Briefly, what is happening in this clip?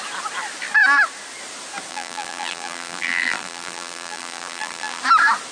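Flock of greater white-fronted geese calling: scattered honks with a few loud single calls.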